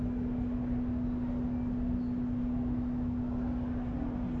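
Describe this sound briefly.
Shopping-mall ambience: an even wash of background noise with a steady hum held on one pitch.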